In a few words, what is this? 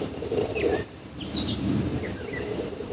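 knife on wood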